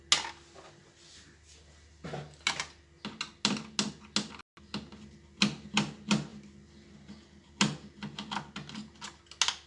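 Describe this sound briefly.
Irregular clicks and light knocks of hands and tools working on an LCD TV's power-supply board and metal chassis, as the board is being taken out.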